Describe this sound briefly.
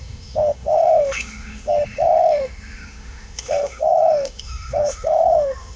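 Spotted doves cooing.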